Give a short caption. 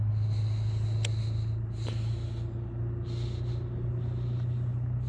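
Bow-mounted electric trolling motor humming steadily as the boat creeps along.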